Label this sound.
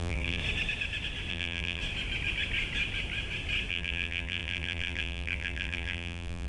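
bird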